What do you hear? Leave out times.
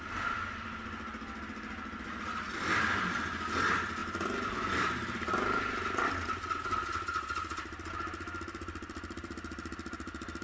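Motorcycle engines running at low revs, idling and moving off slowly, with a steady high whine throughout.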